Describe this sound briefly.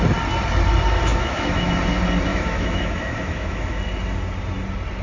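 Freightliner Class 66 diesel locomotive running light engine.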